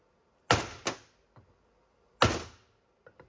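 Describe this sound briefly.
Hammer blows on a 21 mm socket set against the water outlet tubes of a 6.0 Powerstroke oil cooler, driving the outlets out of the housing while working back and forth between them.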